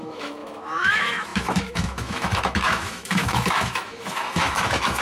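A cat giving one drawn-out, wavering yowl about a second in, then a string of hisses and spits mixed with sharp scuffling clicks. This is a defensive warning from a cat rebuffing a playful young dog.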